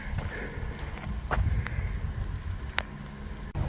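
Low wind rumble on a handheld phone's microphone, with a few sharp clicks from handling. The sound drops out briefly near the end.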